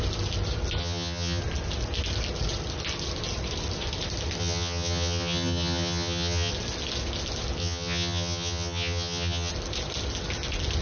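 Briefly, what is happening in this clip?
Steady rain falling.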